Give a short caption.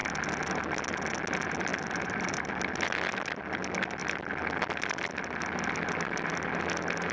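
Racing kart engine running hard at high revs, heard from an onboard camera mounted low on the kart, mixed with heavy wind and tyre-on-tarmac noise. The sound is steady and loud throughout.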